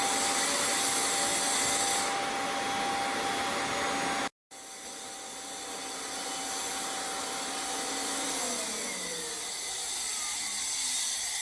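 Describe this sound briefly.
Upholstery-cleaning vacuum motor running with a steady whine.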